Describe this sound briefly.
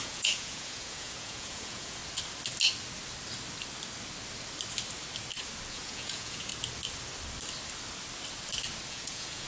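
Craft tweezers and a small paper die-cut being handled: faint, scattered light clicks and ticks.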